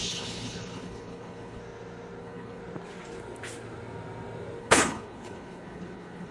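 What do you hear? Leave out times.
Steady hum inside the restroom of an LIRR M7 electric railcar.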